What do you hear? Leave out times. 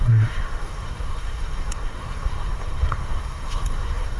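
Metal climbing gear, carabiners and cams on the climber's harness, clinking in a scatter of sharp clicks as he moves up the rock.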